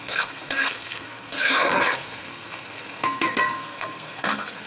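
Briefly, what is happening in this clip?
Sliced onions frying in hot oil in a metal kadai with dried red chillies and nigella seeds, sizzling steadily as they are browned. A spatula scrapes and stirs against the pan in short clusters of strokes.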